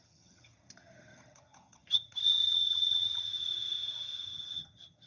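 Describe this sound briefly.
Indian ringneck parakeet whistling.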